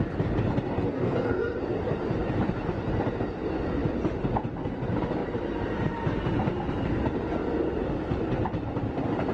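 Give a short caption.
Electric commuter train passing close over a level crossing.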